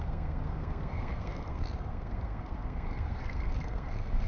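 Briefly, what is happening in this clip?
Spinning reel being cranked by hand, with irregular light clicks over a steady low rumble.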